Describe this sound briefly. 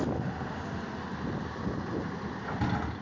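A 20-ton hydraulic excavator's engine and hydraulics running steadily as it works a clamshell grab bucket in an open steel railway wagon, with a few sharp clanks and knocks through it.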